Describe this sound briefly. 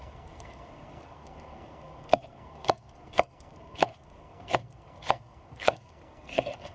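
A large knife chopping on a wooden cutting board, cutting fresh herbs and green chillies. Irregular chops come first.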